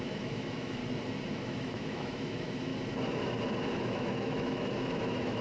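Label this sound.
room noise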